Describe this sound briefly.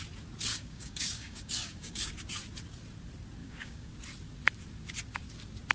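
Footsteps in flip-flops on wet, shell-strewn sand.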